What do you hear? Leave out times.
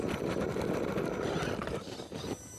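The electric motor and geared drivetrain of a radio-controlled rock crawler whine, the pitch wavering as the throttle comes and goes. Its tyres crunch through snow and crusted ice, with scattered sharp knocks.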